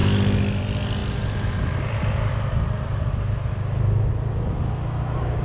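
Steady low drone of a motor scooter's engine on the move, with road and wind noise, and another scooter passing at the start.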